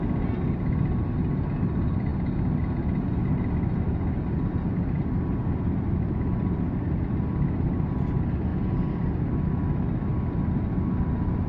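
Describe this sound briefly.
Steady mechanical drone of a moored ferry's engines running, with a constant whine above a low hum.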